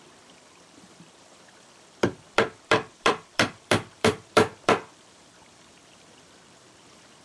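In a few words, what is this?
hammer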